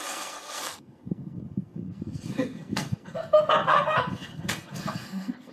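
Sharp open-hand slaps of a cream-covered hand against a person's face, two smacks about three seconds in and near the five-second mark, with voices reacting between them.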